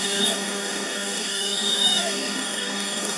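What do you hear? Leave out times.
Rotary tool fitted with a rubber-bristle polishing brush, running steadily and quietly, its pitch dipping briefly several times.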